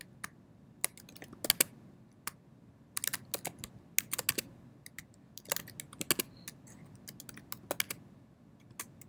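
Typing on a computer keyboard: soft key clicks in irregular clusters with short pauses between them.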